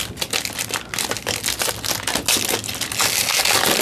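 Foil wrapper of a Bowman Chrome University trading-card pack crinkling as it is handled and worked open by hand, with a sharper crackle about two and a half seconds in.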